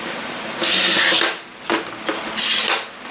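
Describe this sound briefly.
A cordless drill boring into a pine board, running in several long bursts whose motor pitch rises and falls under load.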